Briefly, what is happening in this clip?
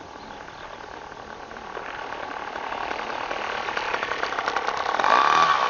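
OS 91 FX two-stroke glow engine of an RC model aeroplane rolling on the runway. It grows louder as the plane comes close and passes.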